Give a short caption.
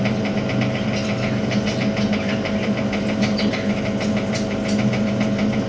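Steady mechanical buzzing hum of a small running machine, a low drone with a fast, even rattle over it.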